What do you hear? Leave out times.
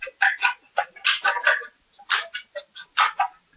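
Paper and card being handled on a desk: faint, irregular crisp rustles and ticks.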